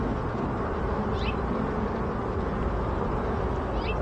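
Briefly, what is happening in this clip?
Honeybees buzzing in a steady hum around an open beehive, with a bird giving short chirps several times over it.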